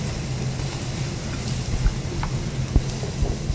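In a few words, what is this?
steak sizzling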